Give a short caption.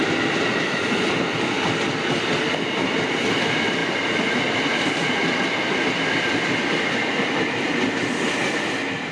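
KRL Commuter Line electric train running past along the platform.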